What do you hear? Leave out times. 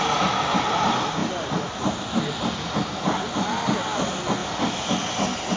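Steam locomotive: a steady hiss of escaping steam.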